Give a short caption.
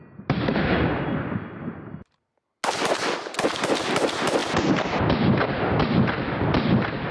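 AR-15 rifle in .223/5.56 fired in rapid strings of shots, several separate strings broken by short pauses.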